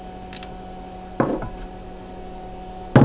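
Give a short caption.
Kitchen dishes and utensils knocking and clinking now and then.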